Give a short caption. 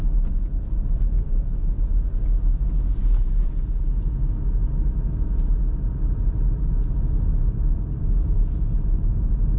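Car driving along a road: a steady low rumble of engine and tyres.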